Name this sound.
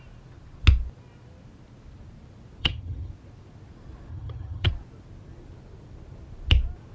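diamond painting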